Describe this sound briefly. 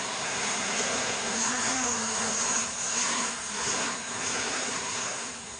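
Small folding quadcopter drone's propellers buzzing as it lifts off and climbs.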